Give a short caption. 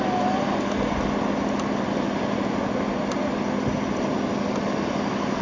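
Beach ambience.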